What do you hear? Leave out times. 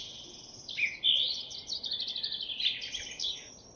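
Songbirds singing.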